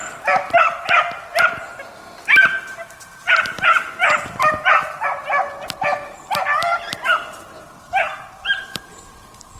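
Beagles baying while running a rabbit, in quick repeated calls several times a second. The calls pause briefly and trail off near the end.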